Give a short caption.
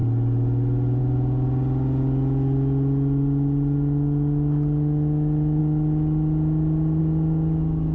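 Single-turbo Toyota 2JZ straight-six in a 1995 Soarer pulling under light load on the road.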